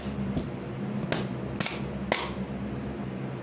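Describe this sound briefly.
Four short, sharp clicks or taps.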